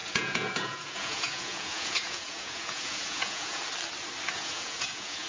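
Sliced bolete mushrooms and pork slices sizzling in hot oil in a wok, with a metal spatula scraping and clinking against the wok as they are stir-fried. The clinks come thickest about half a second to half a second in.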